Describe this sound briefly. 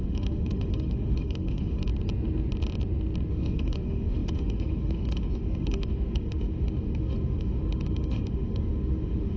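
Boeing 737-800's CFM56-7B jet engines running steadily at low power while the airliner taxis, heard inside the cabin: a steady low rumble under a steady whine, with frequent light rattles.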